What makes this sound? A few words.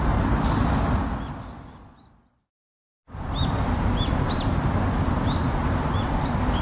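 bird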